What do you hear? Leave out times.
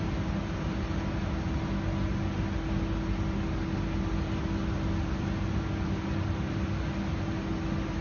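Adtranz-Siemens A1 metro train standing with a steady low hum.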